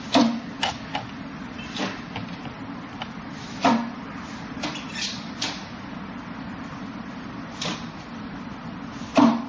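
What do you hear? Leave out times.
Forearms and hands striking the wooden arms and trunk of a Wing Chun wooden dummy (mook yan jong): about a dozen hard wooden knocks at an uneven pace, some in quick pairs.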